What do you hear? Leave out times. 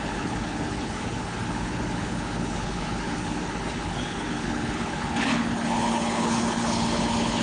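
Hydraulic power unit of an Enerpat scrap metal baler running with a steady hum, its tone stepping to a different pitch several times.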